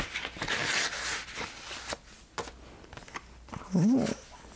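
Paper rustling and crinkling as items are handled and taken out of a box over about the first second, with a few light clicks after. About four seconds in, a short wordless vocal 'hmm' that rises and falls in pitch.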